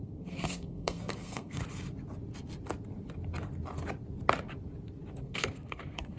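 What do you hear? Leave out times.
Stiff paper greeting cards handled: soft rustles and slides of card against card, with a few light clicks and taps, as a card is turned over and opened.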